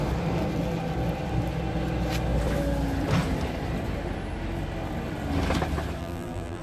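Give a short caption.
Wright-bodied Volvo single-deck bus heard from inside the passenger saloon while driving: a steady low engine and road drone with scattered knocks and rattles from the fittings, where the left-side seats and floor are loose and moving.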